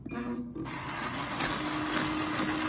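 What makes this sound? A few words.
air cushion machine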